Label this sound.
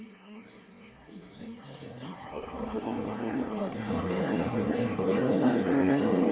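bird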